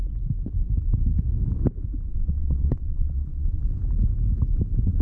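Muffled underwater sound in a tide pool: a steady low rumble of moving water with many small clicks and pops scattered through it. It cuts off near the end.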